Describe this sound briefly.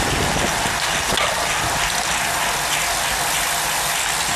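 Steady hiss of wind and tyre noise on a bike-mounted camera riding in a group of road bicycles.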